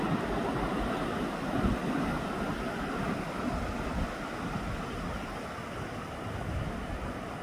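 Pacific Ocean surf breaking and washing over the shore, a steady rushing wash, with wind buffeting the microphone in low gusts.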